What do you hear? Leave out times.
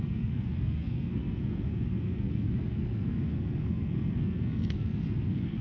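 Airliner cabin noise in flight: a steady low rumble of engines and airflow.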